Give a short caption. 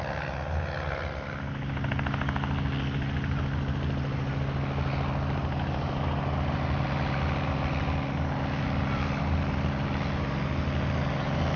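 Single propeller engine of a Klemm L-25H ultralight replica in flight. It makes a low pass with the pitch falling as it goes by.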